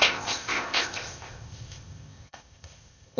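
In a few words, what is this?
clatter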